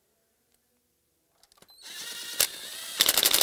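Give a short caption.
Cordless impact wrench snugging a bolt down.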